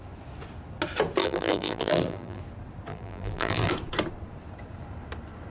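Plastic clicks and knocks of a Panda portable CD player being handled: its lid shut and its buttons pressed. They come in two bunches, about half a second in and about three and a half seconds in, with one more single click near the end.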